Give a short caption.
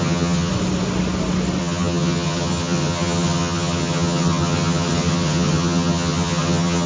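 A machine running steadily with a constant low hum.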